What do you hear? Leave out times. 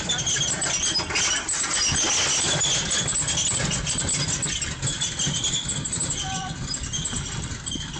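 A team running across grass, pushing a wheeled wooden field gun, with repeated high squeaks. Heavy rumbling wind and handling noise come from a microphone carried at a run.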